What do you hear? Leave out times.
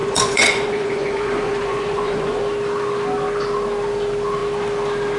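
A small stainless-steel pot set down on a cutting board.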